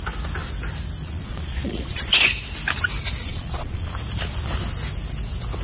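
Steady high-pitched insect chorus, with scattered faint clicks and rustles; a brief, loud, sharp sound about two seconds in.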